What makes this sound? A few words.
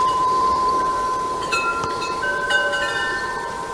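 chimes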